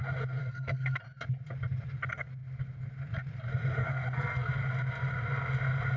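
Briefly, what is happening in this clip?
The pulling tractor's 38.88-litre V12 engine, built for diesel and converted to methanol, running hard under load with a steady low drone.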